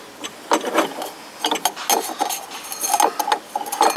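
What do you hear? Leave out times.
Metal clinking and rattling as a Beaver Blade chainsaw-tooth disc and its metal dust shield are turned by hand and threaded onto a string trimmer's cutter shaft. Sharp clicks come throughout.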